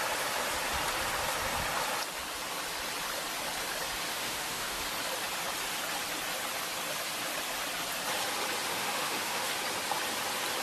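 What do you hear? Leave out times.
Steady rushing noise like running water.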